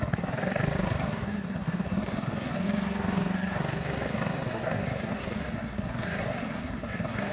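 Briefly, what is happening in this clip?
Engine of a 1984 Honda 50cc step-through motorcycle, a 49 cc single-cylinder four-stroke, running steadily through its original silencer.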